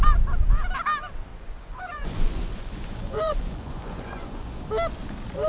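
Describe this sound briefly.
Canada geese honking, many calls overlapping from flocks in flight, with wind rumbling on the microphone in places.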